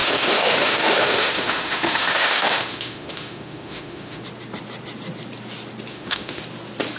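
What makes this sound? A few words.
rustling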